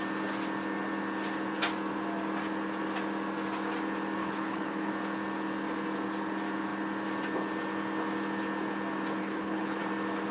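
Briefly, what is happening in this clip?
JR E233 series electric train standing at the platform with its doors open, heard inside the car: a steady electrical hum of several constant tones from its onboard equipment, with no traction motor sound yet and a few faint clicks.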